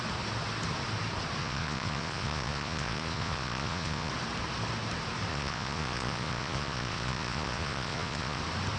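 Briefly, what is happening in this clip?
Steady rushing of fast-flowing floodwater in a river.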